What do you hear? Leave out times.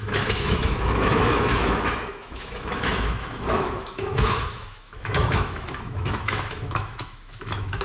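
Floor jack being rolled across a concrete floor, its wheels scraping and rattling, with repeated clanks and knocks as it is pushed into place under the car.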